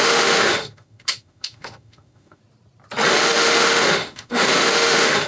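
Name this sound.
overlocker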